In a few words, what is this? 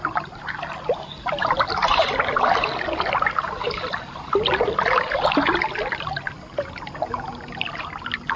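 water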